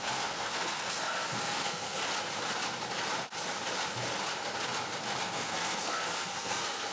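Giro PDG-2s automatic fruit weighing machine running with oranges on its belts: a steady, dense mechanical rattle. The sound drops out for a moment about three seconds in.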